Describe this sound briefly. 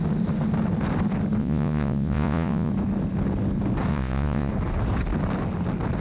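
Onboard sound of a Honda CBR600RR's inline-four engine running steadily at cruising speed, largely buried under wind rushing over the camera microphone.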